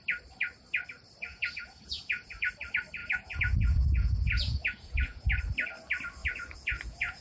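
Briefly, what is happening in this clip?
Bird chirping.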